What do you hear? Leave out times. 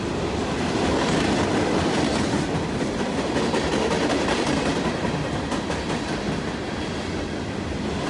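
A CN freight train's cars rolling past close by.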